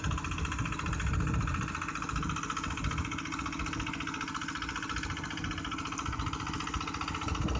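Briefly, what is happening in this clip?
Two-wheel hand tractor's single-cylinder diesel engine running steadily under load as it drives its cage wheels through a flooded rice paddy.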